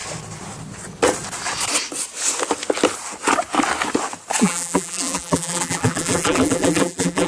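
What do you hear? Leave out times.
Damp casting sand being dug and scraped by gloved hands in a plastic tub: gritty crunching and scraping strokes.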